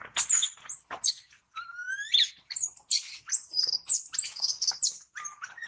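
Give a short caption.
Baby long-tailed macaque giving a rapid string of shrill, high-pitched screams that arch up and down in pitch, the distress calls of an infant being pulled about by an adult.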